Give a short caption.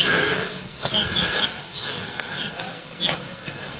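Chickens and small birds: faint, irregular high cheeps and chirps with soft clucking.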